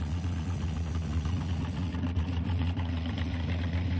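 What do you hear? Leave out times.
Drag cars' V8 engines at full volume.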